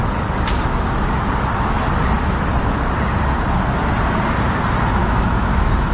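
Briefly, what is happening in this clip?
City road traffic: vehicles running and passing with a steady low engine rumble and tyre noise.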